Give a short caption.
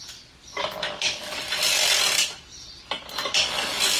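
Hand-cranked circular sock machine knitting, its latch needles clattering through the cam.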